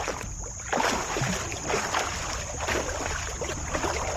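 Kayak paddle strokes splashing and dripping in the water, about one a second, over a steady high-pitched hum.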